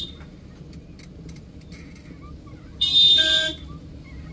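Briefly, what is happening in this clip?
Vehicle horn honking while driving.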